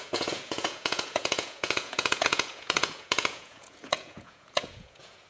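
Paintball markers firing in rapid volleys, fast sharp cracks several per second, thinning to a few single shots after about three and a half seconds.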